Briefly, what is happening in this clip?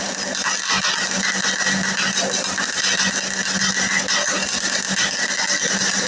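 Hobart Handler 120 wire-feed welder running flux-core wire at its highest amperage setting: a continuous crackling arc over a steady hum, running without tripping the breaker. The machine is set up DCEP, the wrong polarity for flux-core wire, which the owner blames for the horrible beads.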